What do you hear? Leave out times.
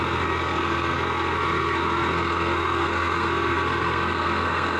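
Swaraj 834 XM tractor's three-cylinder diesel engine idling steadily while the tractor sits bogged in sand.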